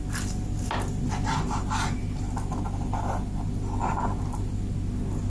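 Kitchen knife slicing through a Korean rolled omelette on a plastic cutting board: faint scraping strokes of the blade and a sharp tap of the knife on the board about half a second in.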